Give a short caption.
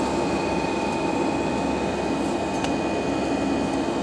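Airbus A320 cabin noise during the climb after takeoff: a steady drone of the jet engines and rushing air heard from inside the cabin, with a thin steady whine running through it.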